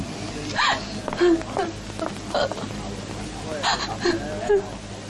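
A man's short, breathy vocal gasps and whimpers: about half a dozen brief separate bursts, roughly a second apart, over a faint steady low hum.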